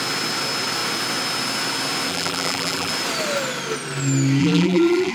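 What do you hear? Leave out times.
Roomba i4+ Clean Base self-emptying: its evacuation suction motor runs with a steady rushing noise and a high whine, pulling debris out of the robot's bin into the base's bag.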